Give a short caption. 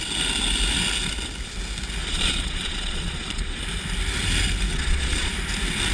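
Snowboard sliding and carving over snow, a continuous scraping hiss that swells and fades with the turns.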